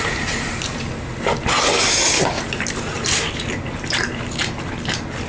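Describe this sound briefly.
A person slurping and chewing spicy instant noodles from a cup.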